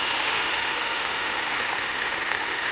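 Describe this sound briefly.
Hot cast aluminum quenched in a bucket of water, hissing and sizzling loudly as the water boils against the metal.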